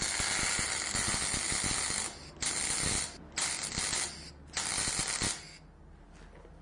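MIG (semi-automatic) welder arc crackling as a bead is laid on steel tube under carbon dioxide shielding gas: one run of about three seconds, then three short bursts, stopping about five and a half seconds in.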